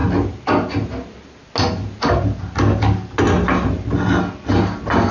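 Handwheel being fitted and turned on the threaded spindle of a wood lathe's tailstock: a run of short rubbing, scraping strokes, about two a second.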